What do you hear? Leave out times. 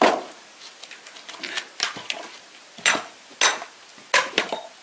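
Split firewood pieces knocking and clattering against one another as they are handled and set down on a pile: about a dozen sharp, irregular wooden knocks.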